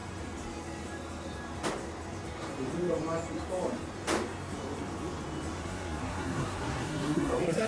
Essen-Karnap, Deutschland - Alt Carnap
Alt Carnap, Karnaper Str. 112, 45329 Essen